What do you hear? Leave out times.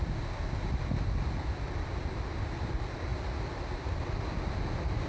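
Ocean surf breaking and washing up a beach in a steady rush, with heavy low wind rumble on the microphone.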